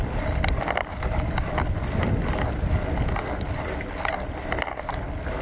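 Wind buffeting the microphone of a bicycle-mounted action camera while riding, a steady low rumble, with scattered clicks and rattles from the bike.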